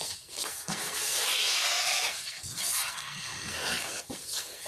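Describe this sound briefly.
Paper rustling and sliding as a large softcover colouring book is handled and turned over, its cover and pages brushing against each other and the desk.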